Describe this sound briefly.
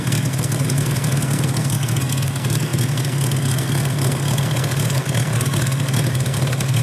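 Moki 250cc five-cylinder radial petrol engine of a quarter-scale Corsair model running steadily at low throttle, its propeller spinning.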